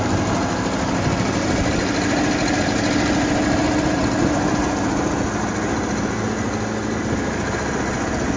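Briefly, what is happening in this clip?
Motorized canoe's engine running steadily as the boat moves along the river.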